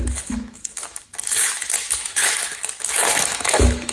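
Foil wrapper of a trading-card pack crinkling and crackling as it is handled and torn open, loudest in the middle, with a dull knock against the table near the end.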